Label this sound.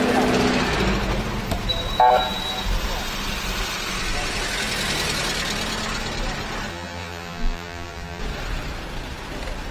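vehicle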